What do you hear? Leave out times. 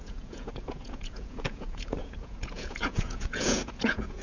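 Close-miked eating of seafood: irregular biting and chewing with crunchy clicks.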